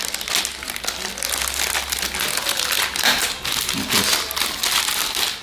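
Plastic packaging bag crinkling and crackling as it is handled and opened and a reel cover is pulled out of it, with one sharper crackle about three seconds in.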